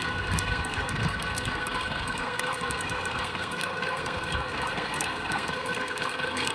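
Electric motor and gearbox of a 12-volt, 240-watt kite winch running at full speed and turning the line spool, a steady whine that cuts off near the end. The motor is probably turning slower than it should because its small battery is run down.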